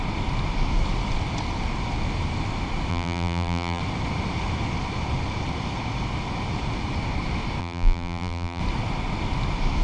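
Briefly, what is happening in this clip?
Steady rush of river water and wind buffeting the microphone, with hands splashing lightly in the shallows and a faint steady whine running underneath.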